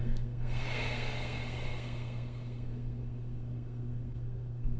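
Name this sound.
hum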